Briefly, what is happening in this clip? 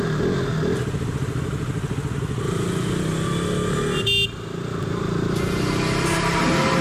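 KTM RC sport bike's single-cylinder engine running steadily while riding through traffic.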